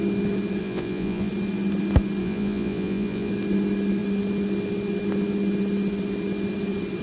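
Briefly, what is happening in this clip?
Voyager 2 plasma wave instrument's wideband waveform played as audio: steady interference tones, including the spacecraft power supply's constant 2.4 kHz tone and narrow tones from the particle instruments, over a hiss.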